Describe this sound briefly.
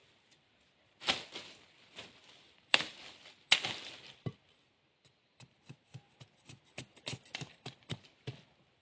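Machete chopping a bamboo pole: a rustle of dry leaves as the pole is moved.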